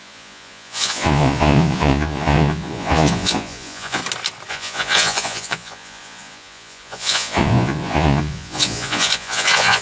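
VW Golf Mk2 turbodiesel engine being cranked twice in a failed cold start, each try lasting two to three seconds, about a second in and again about seven seconds in, with sharp clicks around the second try and near the end. The engine does not catch; the cause is a weak battery.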